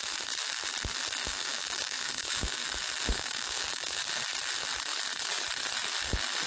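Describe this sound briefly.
MIG welding arc laying a fillet weld on 6 mm steel plate.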